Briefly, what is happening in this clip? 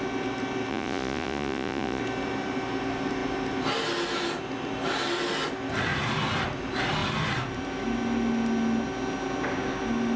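Leadwell LTC-10AP CNC lathe running: a steady mechanical hum with several held tones.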